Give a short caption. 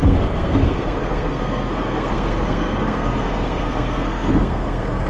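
2021 Sprinter 4x4 van driving slowly on a sandy dirt track, heard from outside the van.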